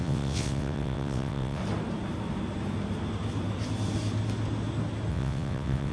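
Steady low hum and hiss of a supermarket's refrigerated display cases and ventilation, with a faint tick or two of goods being handled.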